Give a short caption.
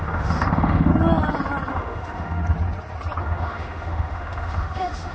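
UH-60 Black Hawk helicopter flying with a bambi water bucket slung beneath, a steady low rotor drone.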